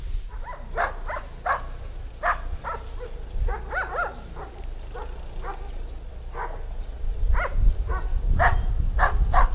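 A dog barking repeatedly in short, quick barks, over a low rumble that grows louder in the last few seconds.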